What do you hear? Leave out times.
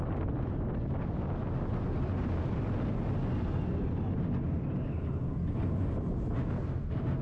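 Wind rushing over the microphone and a Bolliger & Mabillard dive coaster train's wheels rumbling steadily along the steel track at speed.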